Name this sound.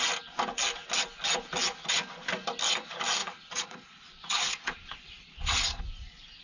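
ratchet wrench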